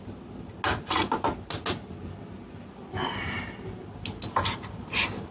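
Handling noise from an opened plastic hard-drive dock case: a run of sharp clicks and knocks about a second in, a short scrape around three seconds in, and a few more knocks near the end as it is moved about and set down on a wooden desk.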